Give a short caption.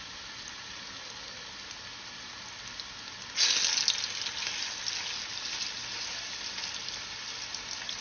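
Seasoned chicken tenders sizzling in hot oil in a nonstick pot.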